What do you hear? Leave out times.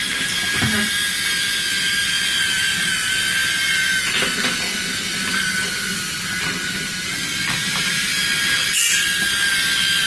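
A battery-powered toy train's small electric motor runs with a steady high whine that wavers slightly as it circles the wooden track. Hobby servos lower and raise the level-crossing barriers in three short, loud whirs.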